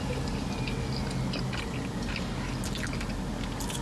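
A person chewing a burger close to the microphone, with soft scattered mouth clicks and smacks over a steady low hum.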